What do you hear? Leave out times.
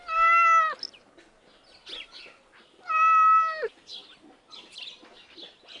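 Domestic cat meowing.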